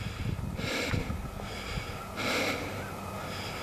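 A person breathing close to the microphone: two soft, hissy breaths about a second and a half apart, over a faint outdoor hush.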